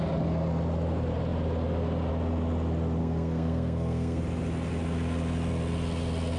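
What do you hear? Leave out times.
Piston engine and propeller of a DR-107 One Design aerobatic plane running at high power, heard loud and close from on board.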